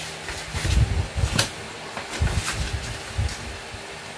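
A sheet of printer paper being folded and creased by hand on a wooden table: soft rustling and sliding, with a couple of sharp paper crackles (one at the start, one about one and a half seconds in) and dull knocks of hands on the tabletop.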